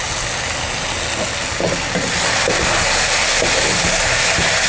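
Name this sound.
frying food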